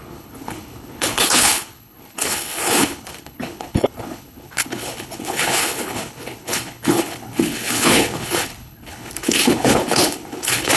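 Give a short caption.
A small cardboard parcel being opened: a knife slitting the packing tape.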